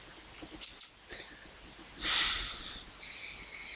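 Two quick mouse clicks, then a person's noisy breath out close to the microphone, a short snort-like exhale lasting about a second.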